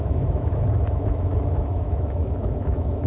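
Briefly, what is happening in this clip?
Motorcycle engines running steadily at highway cruising speed, heard from a moving motorcycle with wind and road rush on the microphone.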